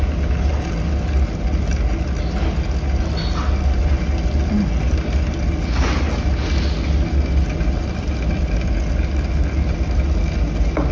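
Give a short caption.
Steady low hum of laboratory equipment.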